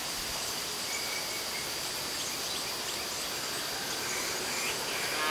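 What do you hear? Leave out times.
Steady outdoor background hiss with a constant high-pitched tone.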